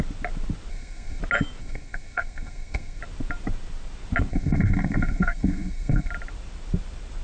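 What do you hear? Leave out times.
Medicine balls thudding against a corrugated-steel shed wall and being caught and dropped. There are irregular knocks.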